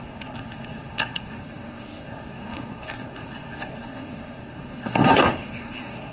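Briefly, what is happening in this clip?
Small metal parts of a hand rivet tool clicking and clinking as it is taken apart and put back together by hand, with screws and nozzle pieces handled on a tabletop.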